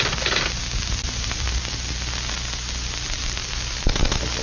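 Steady static-like hiss over a low hum, with a few clicks in the first second and a short crackle about four seconds in; a steady multi-note tone sets in near the end.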